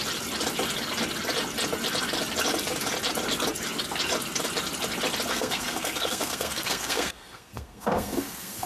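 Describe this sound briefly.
Water running from the faucets and the toilet of a freshly de-winterized camper, in several stretches broken by short gaps.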